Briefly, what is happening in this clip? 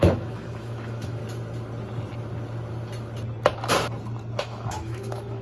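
Ice cubes clattering into clear plastic cups in two bursts, with the odd sharp knock of cups and tools set down on the counter, over a steady low hum of cafe equipment.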